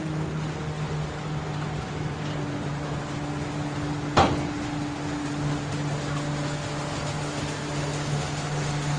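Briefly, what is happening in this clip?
River ferry's engine running steadily with a low, even hum while the ferry crosses the river.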